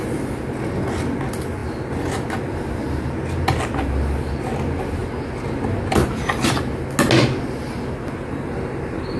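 Scissors cutting a strip of gingham fabric on a tabletop: a few quiet snips, with two sharper clicks later on, the second one the loudest.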